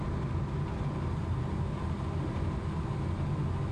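Black-oil-fired brass-melting crucible furnace burning under forced air from an electric motor blower: a loud, steady low rumble.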